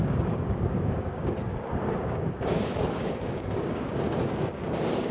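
Boeing 737-600's CFM56 jet engines running at takeoff power as the airliner rolls down the runway: a steady, heavy low rumble with a faint steady hum.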